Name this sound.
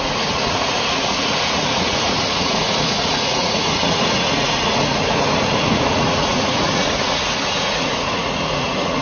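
firework fountain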